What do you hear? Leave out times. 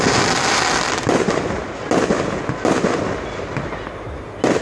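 Fireworks display.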